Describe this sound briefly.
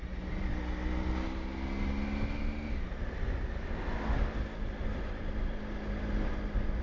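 Motorcycle engine pulling away and accelerating through the gears.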